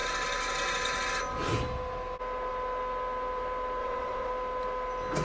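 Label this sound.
CNC machine spindle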